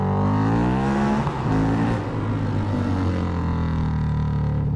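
Harley-Davidson V-Rod's V-twin running through Ground Pounder drag pipes, accelerating hard under an overpass. The revs climb, dip briefly at an upshift about one and a half seconds in, climb again, then settle into a steady cruise.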